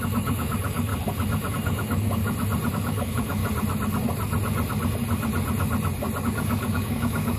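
Original Prusa 3D printer printing: its stepper motors chirp in quick repeated bursts as the print head moves back and forth, over a steady low hum.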